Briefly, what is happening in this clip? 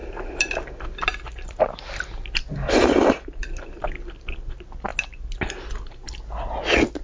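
Close-miked eating of spicy instant noodles and glazed eel.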